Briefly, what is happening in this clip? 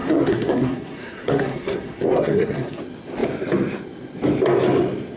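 Hand tool scraping and rubbing against the rusty sheet steel of a 1970 El Camino's rear quarter panel and wheel house in irregular strokes, with occasional knocks, as the panels are worked apart.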